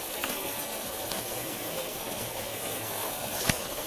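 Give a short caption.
Steady rush of a stream, with sharp pops and crackles scattered through it, typical of small birds grilling over hot charcoal.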